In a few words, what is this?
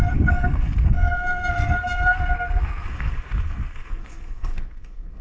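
bicycle brake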